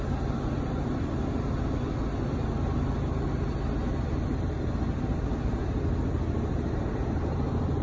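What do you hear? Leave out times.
Robinson helicopter in cruise flight, heard inside the cabin.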